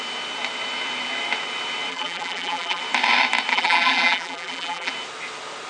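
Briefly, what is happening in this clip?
Murphy TA154 five-valve AM/shortwave radio being tuned between stations: steady static hiss from the loudspeaker.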